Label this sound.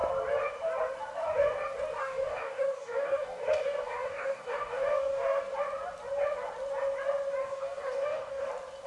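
beagles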